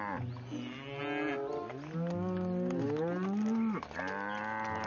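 Cattle mooing: a run of long moos one after another, several rising and falling in pitch, with two calls overlapping in the middle.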